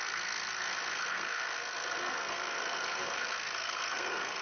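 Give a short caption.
Scroll saw running, its reciprocating blade cutting through a wooden CO2 dragster blank in a steady mechanical buzz.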